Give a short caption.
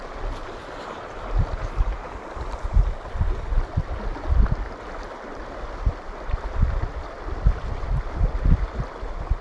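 Shallow mountain river rushing steadily over a rocky bed.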